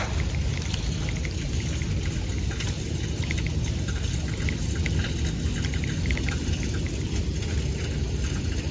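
A baitcasting reel being cranked in a retrieve, heard as faint light clicks over a steady low rumble of breeze on the microphone.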